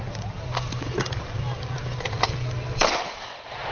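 A single shot from a Ruger 9mm pistol about three seconds in: a sharp, loud crack with a short echo trailing off.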